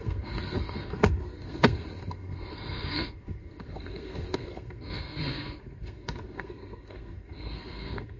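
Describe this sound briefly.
Small screws being run in by hand into a plastic panel under a car dashboard.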